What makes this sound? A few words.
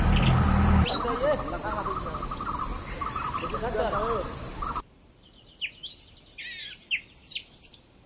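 insects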